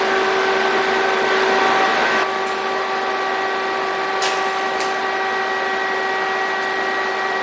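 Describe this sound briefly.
TIG welding arc tack-welding steel fuselage tubes.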